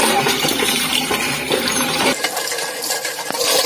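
Water gushing from a hand pump's spout and splashing onto a concrete apron as a man washes under it, with one sharp knock just after the start. A little over two seconds in it changes abruptly to a lighter, thinner splashing.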